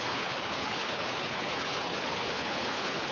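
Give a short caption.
Mountain creek rushing over boulders in small whitewater cascades: a steady, even wash of water noise that does not change.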